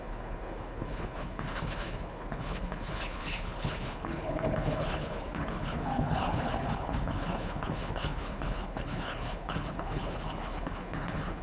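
Chalk writing on a blackboard: scratchy strokes and frequent sharp taps as the chalk meets the board, over a steady low room hum.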